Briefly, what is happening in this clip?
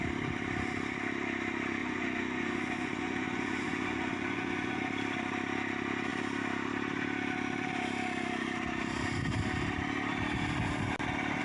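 Small engine of a Tratorito walk-behind mini tiller running steadily while the tiller works the soil.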